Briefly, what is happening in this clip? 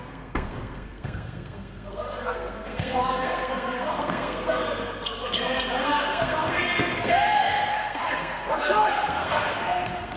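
Players' shouts and calls over the thuds of a futsal ball being kicked and bouncing on a hard indoor court, echoing in a large sports hall.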